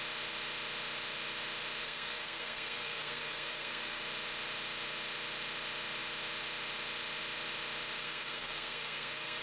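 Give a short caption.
A loud, steady machine noise with a strong hiss and a fixed hum, unchanging throughout.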